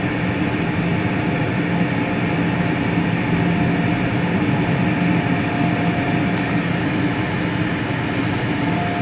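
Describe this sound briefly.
PDQ ProTouch tandem touchless car wash running through its cycle: a steady hiss of water spray from the overhead bridge, with a constant machine hum underneath.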